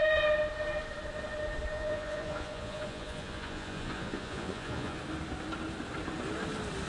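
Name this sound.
steam train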